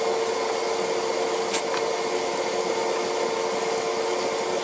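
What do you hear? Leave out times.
A small power tool runs steadily while it cleans old gasket material off an engine's thermostat housing seal surface.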